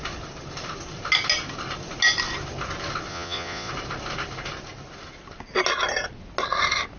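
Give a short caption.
Metal cutlery clinking and scraping on a ceramic plate.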